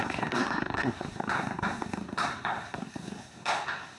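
Chalk writing on a blackboard: irregular taps and scrapes as letters are written. It opens with a brief rattling rumble lasting about a second.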